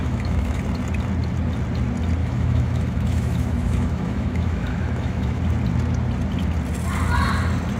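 Steady low background hum with faint, scattered small clicks, and a brief higher-pitched sound near the end.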